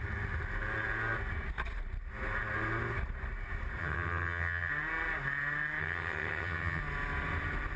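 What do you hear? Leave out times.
Rotax Senior Max kart's 125 cc single-cylinder two-stroke engine at racing speed, heard onboard. It revs up hard on the straights and drops off into the corners, over and over, through a lap.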